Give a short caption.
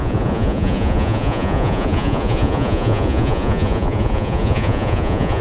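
Steady rumble and rattle of a moving passenger train, its cars rolling along the rails.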